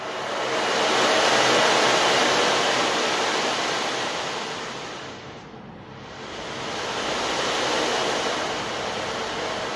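Rushing surf-like noise of waves breaking and washing out, swelling and fading twice about six seconds apart.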